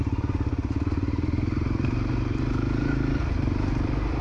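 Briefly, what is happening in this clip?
Dirt bike engine running steadily under way on a rough dirt track, heard close from the rider's own bike.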